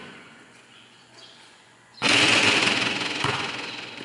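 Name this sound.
basketball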